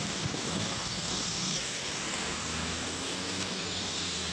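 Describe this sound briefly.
Road traffic on a busy town street, heard from a slowly moving vehicle with its engine running steadily.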